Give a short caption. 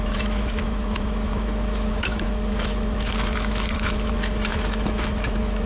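Bucket truck engine idling with a steady hum, while scattered sharp clicks and snaps come from handling fiber cable, buffer tubes and hand tools.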